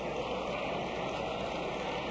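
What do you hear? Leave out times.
A congregation's crowd noise: a steady wash of many voices reacting to the preacher's remark, with no single speaker standing out.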